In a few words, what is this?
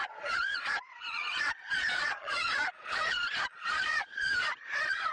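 puppy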